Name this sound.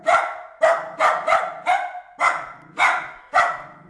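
dog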